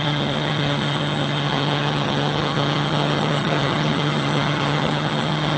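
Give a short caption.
Radio-controlled MAN 8x8 hook-lift truck running steadily with a constant hum and high whine while its hook arm pulls a loaded dump container up onto the chassis.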